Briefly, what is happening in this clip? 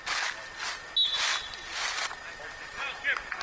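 Outdoor football-pitch ambience.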